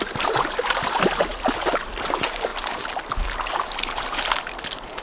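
Water splashing and sloshing in the shallows at the shore, many quick irregular splashes: a hooked lenok thrashing as it is dragged out of the river onto the bank.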